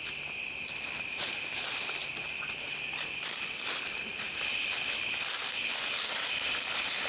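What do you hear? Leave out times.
A steady, high-pitched trill of night insects.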